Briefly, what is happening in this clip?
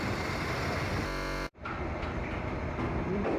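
City street ambience: steady traffic noise with indistinct background voices and a few scattered knocks.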